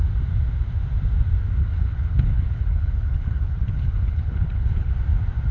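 Wind buffeting the microphone in an open-top BMW Z4 roadster driving at speed, a heavy, choppy rumble with the car's road and running noise underneath. A couple of light clicks come through, one right at the start and one about two seconds in.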